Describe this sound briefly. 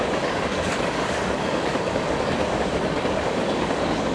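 Freight train of tank cars rolling past, steady clatter of steel wheels over the rail joints.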